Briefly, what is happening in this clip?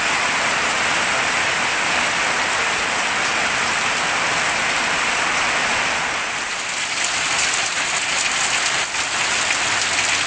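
Heavy rain falling steadily.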